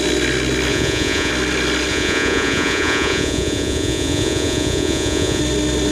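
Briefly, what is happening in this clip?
Multirotor drone's electric motors and propellers running in flight, a steady whine of several tones, as picked up by its onboard camera.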